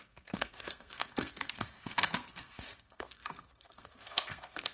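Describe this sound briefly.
Cardboard blaster box being torn apart by hand: irregular ripping and crinkling.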